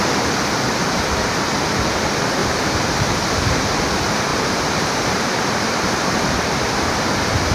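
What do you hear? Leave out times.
Mountain waterfall splashing down a rock face: a steady, even rush of falling water.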